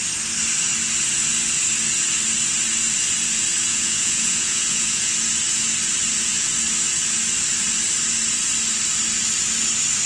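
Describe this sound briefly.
Disco DAD3350 dicing saw running: a steady hiss with a high whine, over a faint low hum that pulses evenly.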